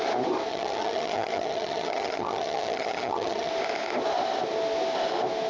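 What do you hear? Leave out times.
Stick (arc) welding of small square steel tubing with a coated electrode: the arc gives a steady crackling hiss, with a steady hum underneath.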